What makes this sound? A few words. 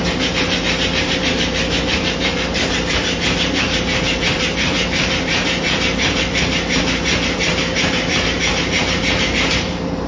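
cat toy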